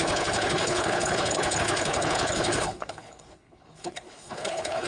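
Brother CS5055 computerized sewing machine stitching a decorative stitch through bias tape, running at a fast, even needle rhythm. It stops about three seconds in, a few small ticks follow, and it starts sewing again a second and a half later.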